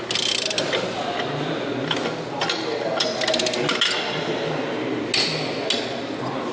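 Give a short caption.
Ratcheting torque wrench clicking as a truck hub's wheel-bearing adjusting nut is run down to 50 foot-pounds.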